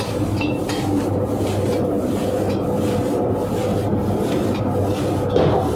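Metal ladle scraping and knocking against a steel wok as fried rice is stir-fried and tossed, about two strokes a second, over a steady rushing hiss and hum.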